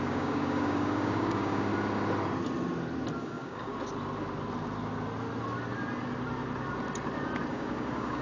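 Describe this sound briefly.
Road vehicle engine running while driving, heard from inside the moving vehicle.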